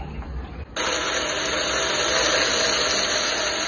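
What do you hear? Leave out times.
Variable-speed belt grinder turned down to a low speed, its abrasive belt sanding a wooden knife handle.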